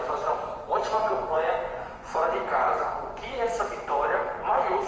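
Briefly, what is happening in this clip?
Speech only: a reporter's question, quieter than the coach's own voice.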